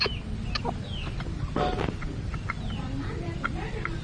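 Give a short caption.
Chickens clucking with short high calls at irregular intervals, along with a few sharp clicks over a steady low rumble.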